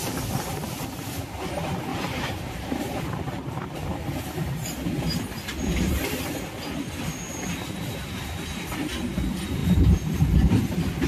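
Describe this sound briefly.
Suburban electric multiple unit (EMU) train running along the line, heard from its open doorway: a steady rumble of wheels clacking over the rails.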